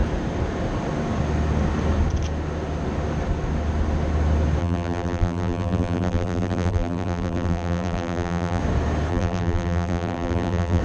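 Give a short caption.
Steady low drone of running HVAC machinery, with fixed humming tones over a deep rumble. A few faint clicks sound over it.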